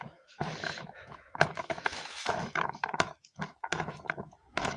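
Close-miked eating sounds: chewing and wet mouth noises, with fingers mixing rice and buffalo-meat curry on a plate, in a string of short irregular smacks and clicks.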